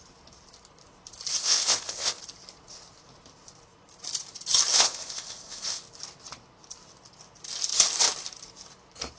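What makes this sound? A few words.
foil wrapper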